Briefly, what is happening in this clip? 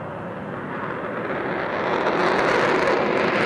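F-22 Raptor's twin Pratt & Whitney F119 turbofans on the takeoff roll and liftoff, a rushing jet noise that grows steadily louder.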